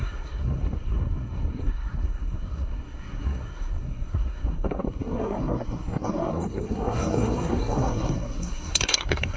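Wind rumbling and buffeting on the microphone of a handheld camera while walking, with a few sharp clicks just before the end.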